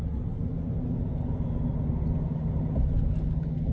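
Steady low rumble of road and engine noise from a moving vehicle, heard inside the cabin while driving.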